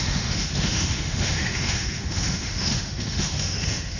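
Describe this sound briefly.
Pennsylvania Railroad b4a-class 0-6-0 steam switcher working a short train of open passenger cars past: exhaust beating steadily over the heavy rumble and clatter of the wheels on the rails.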